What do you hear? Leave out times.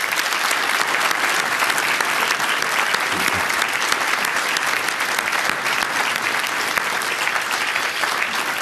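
Audience applauding steadily, a dense continuous clapping.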